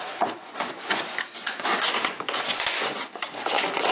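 Cardboard and plastic toy packaging being handled and pried open, giving a dense, irregular crackling and rustling with many small clicks.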